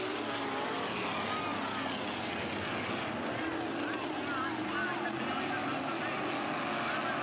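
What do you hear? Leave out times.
Several modified race cars' V8 engines running at racing speed, their pitch rising and falling as they pass around the oval.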